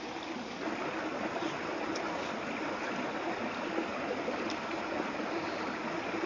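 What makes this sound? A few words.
stream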